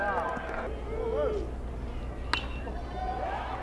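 Ballpark crowd murmur with a few voices calling out over a steady low hum, and one sharp crack a little past halfway through.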